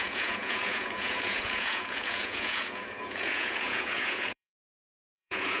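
Plastic bag crinkling and rustling in irregular swells as a lump of dough is kneaded and pressed inside it on a steel plate. The sound drops out completely for about a second near the end.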